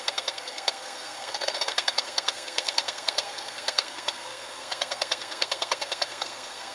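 An animal inside the wall scratching and digging: runs of quick, sharp scratches, about five or six a second, broken by short pauses.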